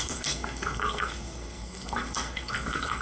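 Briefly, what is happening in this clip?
Paintbrush being rinsed in a jar of water.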